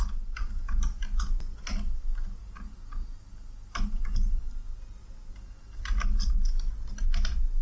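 Computer keyboard typing in quick runs of key clicks, broken by two short pauses.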